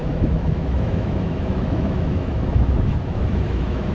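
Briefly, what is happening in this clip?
A vehicle driving slowly along a dirt road: a steady low rumble of tyres and engine, with wind noise on the microphone.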